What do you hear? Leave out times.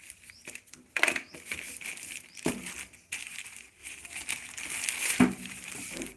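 Plastic courier mailer bag and plastic wrapping crinkling and rustling as they are handled and opened by hand. The rustling is irregular, with several louder sharp crackles.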